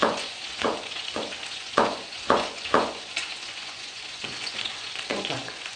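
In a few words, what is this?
knife chopping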